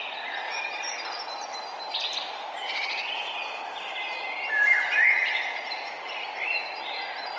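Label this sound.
birds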